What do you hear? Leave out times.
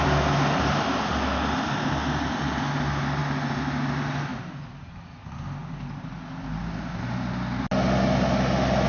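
JCB 3DX backhoe loader's diesel engine running under load as the machine pushes and carries soil with its front bucket. The engine note drops and picks up again several times.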